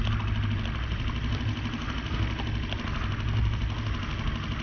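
Small Mercury outboard motor running steadily at trolling speed: a continuous low drone, with a few light clicks over it.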